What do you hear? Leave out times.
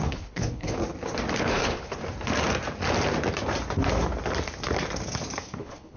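A large clear plastic bag rustling and crinkling in irregular bursts as a boxed-up machine inside it is handled.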